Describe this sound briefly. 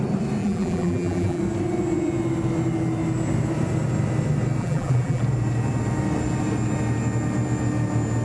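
Cabin noise of an MD-82 rolling on the ground after landing. The rear-mounted Pratt & Whitney JT8D turbofans give a steady whine whose tones drift slowly in pitch, over a continuous low rumble of the airframe and wheels on the pavement.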